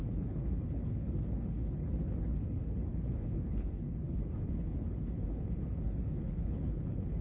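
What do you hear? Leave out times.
Airbus A320 cabin noise during the takeoff roll: a loud, steady low rumble of the engines at takeoff power, heard from inside the cabin by the wing.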